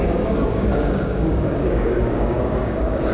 We enter the temple through a small room where visitors are asked to please leave their shoes and all leather ware since it means insult to the goddess. Visitors may also wash their hands here. Inside the temple believers walk from shrine to shrine and in prayers many times around one shrine. Some families sit one the ground waiting patiently with their offerings of fruits and flowers for a priest to attend to them. The temple observes a lunch break; so we leave the temple with all other visitors and the doors are locked behind us.
“When it was completed and inaugurated on 7 July 2002, the Sri Kamadchi Ampal Temple in the city of Hamm (Westphalia) was the largest Dravida temple in Europe and the second largest Hindu temple in Europe after the Neasden Temple in London, which was built in the North Indian Nagara style. It is the only temple of the goddess Kamakshi outside India or South Asia.”